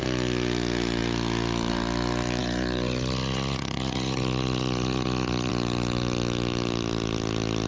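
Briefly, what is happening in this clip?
Small lawn-mower petrol engine on a homemade tracked robot mower running steadily, its pitch dipping briefly and recovering now and then.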